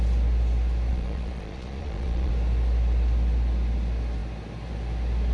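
Steady low mechanical hum with a hiss like moving air, swelling and easing about every three seconds.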